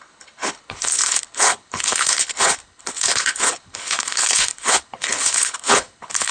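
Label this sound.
slime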